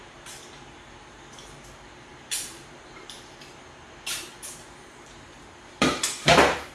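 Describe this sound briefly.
A few faint clicks of light handling.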